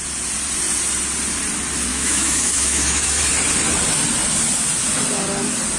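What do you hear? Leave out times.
A car passing on a wet road, its tyres hissing through the wet.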